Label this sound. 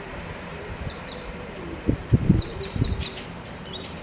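bird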